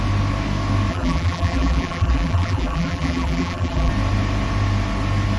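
Steady mechanical hum of an Affolter AF90 CNC gear hobbing machine standing running, a low hum that swells and fades in an even rhythm under a faint steady higher tone.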